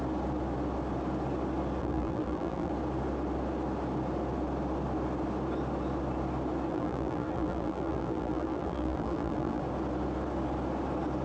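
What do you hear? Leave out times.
Pratt & Whitney PW2000 turbofan engines of a Boeing 757-200 heard from inside the cabin during the climb-out. The sound is a steady drone: a low rumble with a strong, even hum and several steady engine tones over it.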